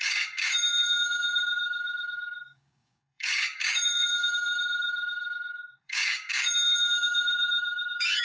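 A small bell struck twice in quick succession and left ringing for about two seconds, three times over. Near the end it breaks into a fast, continuous trilling ring.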